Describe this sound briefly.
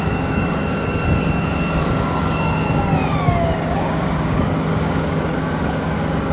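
Emergency vehicle sirens wailing over a steady low hum.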